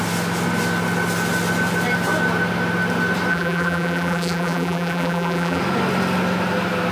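Steady running hum of a diesel passenger train, heard on board, with a thin whine above it.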